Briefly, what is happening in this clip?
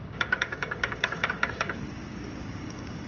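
A steady low hum.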